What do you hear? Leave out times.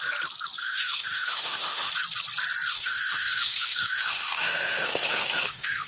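Running water splashing onto chopped potatoes in a plastic colander and onto chopped spinach in a steel bowl as they are rinsed by hand.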